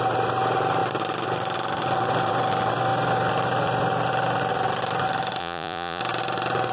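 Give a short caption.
Scroll saw running with a number 7 blade, cutting a circle out of a 3/4 inch mahogany bowl blank: a steady machine hum with a constant whine.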